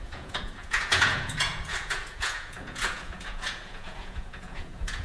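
Clicks and rattles of a lattice door being unlocked and pushed open, a string of short sharp knocks about a second apart.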